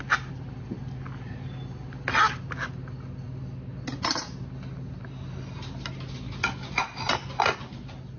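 Kitchen knife chopping shallots on a plastic cutting board, two quick chops at the start, then scattered knocks and clinks of the knife and board, with four sharp knocks in quick succession near the end. A steady low hum runs underneath.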